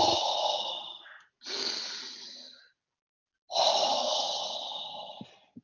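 A person taking slow, deep, audible breaths through the mouth to calm down: three breaths, a long one, a shorter one, then another long one.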